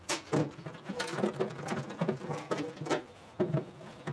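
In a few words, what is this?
cordless drill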